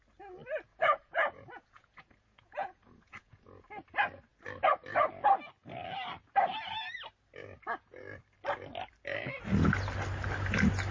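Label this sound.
wild boar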